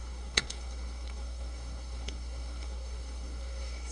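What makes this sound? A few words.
mains hum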